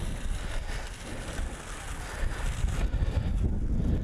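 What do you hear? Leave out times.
Wind buffeting the microphone, a loud low rumble throughout.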